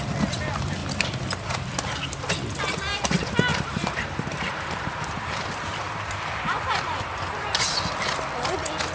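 Horse hoofbeats on the soft dirt of an arena, scattered uneven thuds with the sharpest one a little before halfway.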